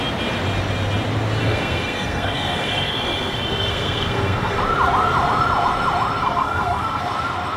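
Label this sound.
street traffic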